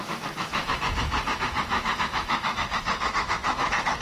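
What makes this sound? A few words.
steam locomotive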